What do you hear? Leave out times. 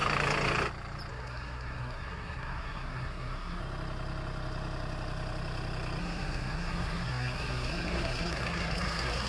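Heavy vehicle engine running steadily, its sound changing abruptly a few times.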